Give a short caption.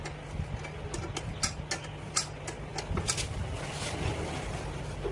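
A steady low machine hum, with scattered light metallic clicks and taps of a small tool working on a motorcycle's front drum-brake linkage during brake adjustment.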